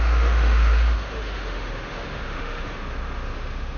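Street traffic with a city bus close by: a loud, deep engine rumble with a hiss over it drops away about a second in, leaving steady traffic noise.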